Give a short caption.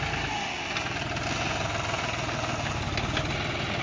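Diesel tractor engine running steadily while it works a front-mounted loader.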